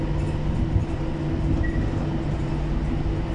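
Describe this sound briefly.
Bangkok Gold Line rubber-tyred automated people mover (Bombardier Innovia APM 300) running along its elevated guideway, heard from inside the front car. It makes a steady rumble with a constant motor hum and no speech as it runs into the station.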